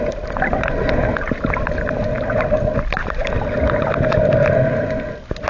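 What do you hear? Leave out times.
Underwater sound picked up by a camera held below the surface while snorkeling.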